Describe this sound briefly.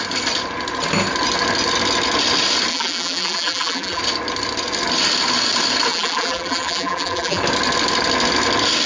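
Nut-threading assembly machine running: steel nuts clatter and clink down its track and are spun onto threaded rods.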